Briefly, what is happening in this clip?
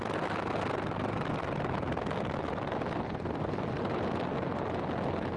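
Wind buffeting the microphone of a moving motorcycle, with the Yamaha's engine running steadily underneath.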